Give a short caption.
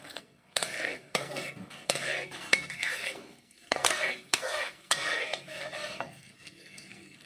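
Metal spatula stirring and scraping in a pan of hot oil.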